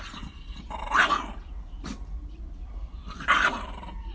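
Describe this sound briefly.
Shiba Inus growling at each other in a face-off.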